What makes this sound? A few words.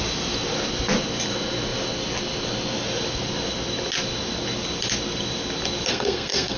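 shifter parts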